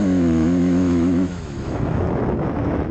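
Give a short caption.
KTM 450 motocross bike's engine, heard from on board, revving hard with its pitch climbing and falling over and over as the rider works the throttle and gears through the sand, with several brief throttle-offs where it drops back.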